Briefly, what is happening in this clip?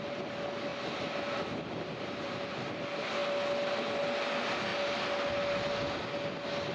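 Airbus A321 jet engines at taxi power.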